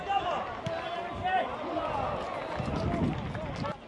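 Footballers' voices calling out on the pitch during open play, with a few thuds of the ball being kicked.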